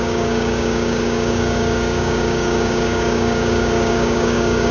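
A motor running steadily, holding one even pitch with no change.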